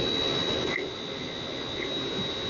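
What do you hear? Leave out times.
Room humidifier running.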